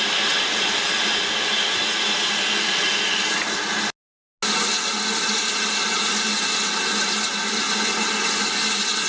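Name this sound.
steam locomotive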